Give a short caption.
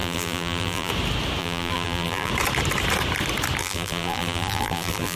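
Red plastic candy packet crinkling and crackling as it is handled, in scattered bursts.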